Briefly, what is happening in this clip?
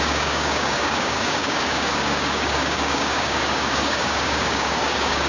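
Rushing water of a mountain stream cascading over rocks and small falls, a steady full rush.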